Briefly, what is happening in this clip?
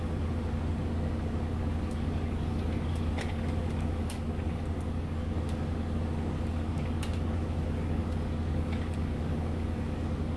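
A steady low machine hum runs throughout, with a few scattered light metallic clicks and taps as a metal brake line is handled and bent by hand.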